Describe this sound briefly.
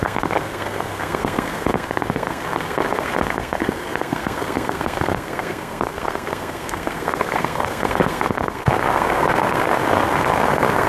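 Heavy rain falling.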